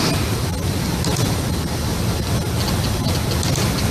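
Two quick double clicks on a computer's controls, one about a second in and one near the end, faint over low room hiss.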